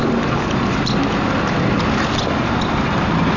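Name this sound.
vehicle engine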